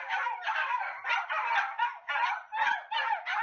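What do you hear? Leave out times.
Three small dogs, a Maltese among them, barking and yipping together nonstop. The high-pitched barks come thick and fast and overlap, with almost no pause.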